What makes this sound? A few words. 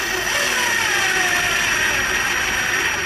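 cordless drill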